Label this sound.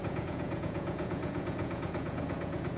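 engine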